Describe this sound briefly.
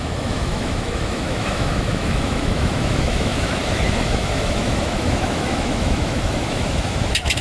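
Sea waves breaking and rushing onto a rocky shore, a steady roar of surf with wind buffeting the microphone.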